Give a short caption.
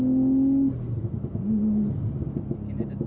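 Nissan Skyline R34 Tommy Kaira's turbocharged straight-six, heard from inside the cabin, accelerating through the gears.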